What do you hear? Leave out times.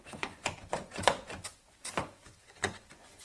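Irregular clicks and knocks of a 2007 Saturn Sky's plastic taillight housing being worked back and forth by hand to free it from its locating posts.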